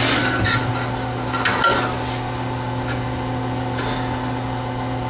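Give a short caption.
Soft rustling and small sharp clicks as a new capacitor and its wire leads are handled in the metal chassis of a 1948 Marconi 238 radio during a recap, over a faint steady hum.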